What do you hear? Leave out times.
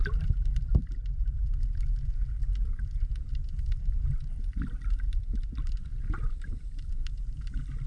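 Underwater sound picked up by an action camera in its housing: a loud low rumble of moving water with gurgles and scattered sharp clicks.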